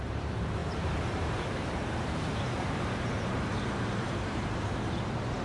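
Steady city traffic ambience, a continuous low rumble of passing vehicles, fading in over about a second after a short sharp click at the very start.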